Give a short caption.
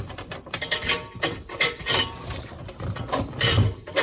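Spring retaining wire being pulled out from behind a washing machine's rubber door seal with a gloved hand.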